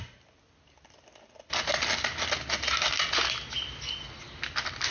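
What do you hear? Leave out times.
Plastic seaweed-snack packet being crinkled and torn open by hand.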